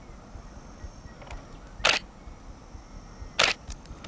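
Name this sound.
camera shutter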